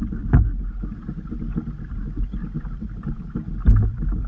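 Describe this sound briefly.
Water sloshing and slapping against a kayak's hull, with wind buffeting the microphone and a few sharp knocks against the hull and gear.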